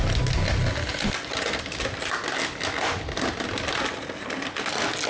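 Clear plastic blister tray crinkling and crackling as it is handled and pulled apart, a dense run of irregular clicks and snaps.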